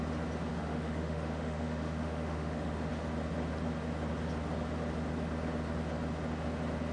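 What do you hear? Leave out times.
Casablanca Delta II ceiling fan running steadily.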